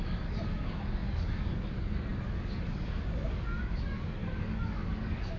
Holiday parks, Traffic Sound, Birds
Sony PCM D50+ Soundman OKM II